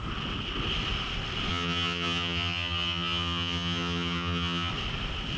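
Skis hissing steadily over packed, groomed snow, with wind rumbling on the skier's camera microphone; a little louder about one and a half seconds in.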